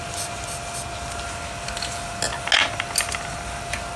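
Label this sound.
pencil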